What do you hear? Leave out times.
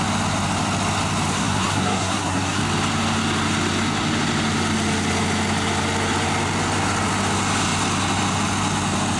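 Komatsu bulldozer's diesel engine running steadily.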